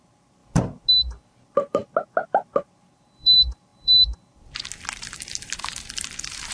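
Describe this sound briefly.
Close-up scrubbing and brushing on a cosmetic palette with cleanser, in several long stretches, broken by short blips and a quick run of ticks.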